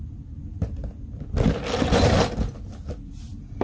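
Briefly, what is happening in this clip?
A Lego set's packaging being torn open and handled.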